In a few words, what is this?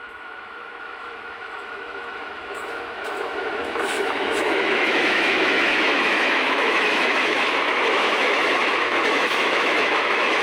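train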